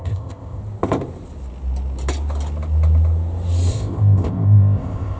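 Side cutters snipping a plastic kit part off its sprue with a sharp click about a second in, followed by lighter clicks and taps of plastic and tools on the bench, over a low steady hum.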